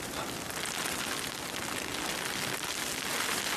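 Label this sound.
background noise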